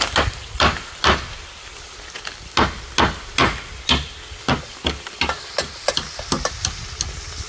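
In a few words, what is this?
knocking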